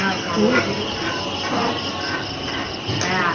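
Night insects chirping in a steady, dense high-pitched chorus, with faint voices beneath.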